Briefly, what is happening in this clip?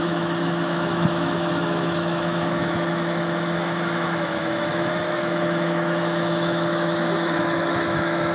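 Truck-mounted hydraulic crane's engine running steadily while it winches a car out of the water, a constant unchanging hum.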